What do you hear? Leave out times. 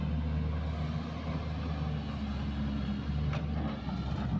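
Diesel engines of a Kobelco hydraulic excavator and a loaded dump truck running steadily.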